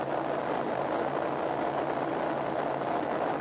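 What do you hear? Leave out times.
Steady cabin noise of a Boeing 737-700 in flight, heard from a window seat beside the wing: the hum of its CFM56-7B turbofan engine blended with the rush of air past the fuselage, unchanging throughout.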